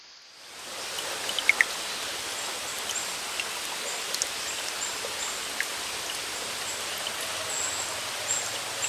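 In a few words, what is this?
stream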